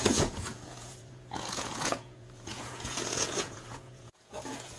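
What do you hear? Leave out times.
Cardboard box and its packing being handled, with several bursts of rustling and scraping.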